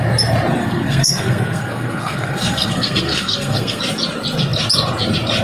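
Steady heavy rain on an aviary with finches chirping: a few short, high chirps, and a quick run of ticking chirps through the middle.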